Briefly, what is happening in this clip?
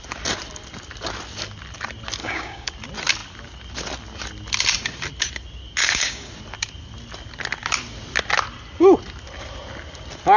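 Irregular light clicks and clacks from pistol magazines and ammunition being handled and loaded.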